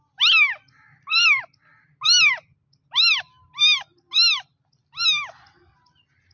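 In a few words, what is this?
kitten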